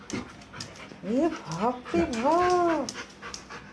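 A dog being stroked makes a few short rising whines and then one longer drawn-out moan, with panting between them.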